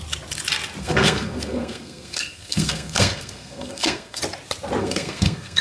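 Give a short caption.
Butchering a pork leg with a knife on a wooden table: irregular knocks and thuds of meat, bone and knife against the boards.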